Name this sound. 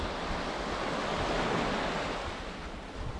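ocean waves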